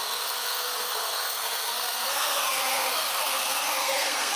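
Small homemade quadcopter's electric motors and propellers running at speed with a loud, steady whir and whine. The quad rocks against its tether, and the motors begin winding down right at the end.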